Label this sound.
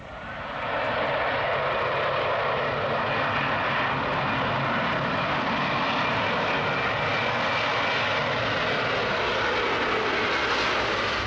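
jet airliner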